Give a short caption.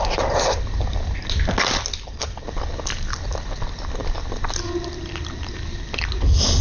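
Close-miked eating by hand.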